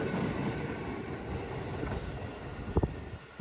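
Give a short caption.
New York City subway train running past on the Brighton Line.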